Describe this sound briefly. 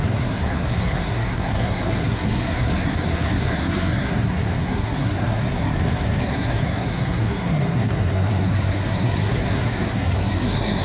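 A heavy vehicle's engine running steadily amid road traffic, with a few vehicles passing.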